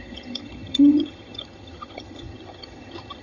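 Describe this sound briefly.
A person chewing a mouthful of sushi roll.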